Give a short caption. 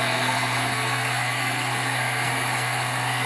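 Hydraulic pump of a 1/14-scale Earth Digger 360L RC excavator whining steadily while the boom, stick and bucket cylinders all move at once.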